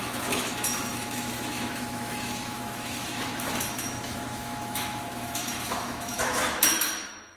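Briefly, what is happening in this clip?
Allister Type II chain-drive garage door opener running.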